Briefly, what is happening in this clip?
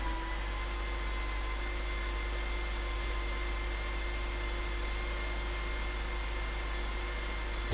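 Acura TSX's four-cylinder engine being started for the first time after a head gasket replacement and top-end rebuild.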